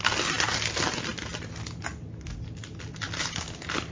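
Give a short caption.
Foil trading-card pack wrappers crinkling and tearing as packs are ripped open by hand, in repeated bursts with short pauses between them.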